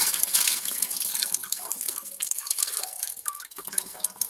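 Stream of cooling-system flush water pouring from a hose into a basin of water and splashing. This is the water flush of a van's engine cooling system draining out. It is loudest in the first second.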